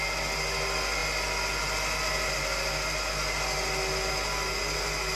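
Tubular centrifuge running at speed during a test: a steady, high-pitched whine made of several constant tones over a low hum.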